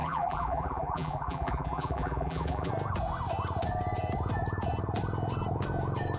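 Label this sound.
siren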